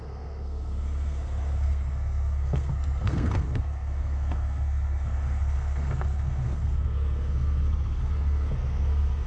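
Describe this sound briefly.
Diesel engine of a heavy rotator tow truck running steadily, driving the boom hydraulics during a lift.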